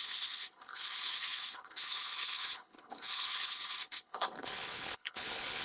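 Power ratchet spinning bolts out of an LS V8 engine block, in about six short runs: four louder runs of about a second each, then two quieter, shorter ones.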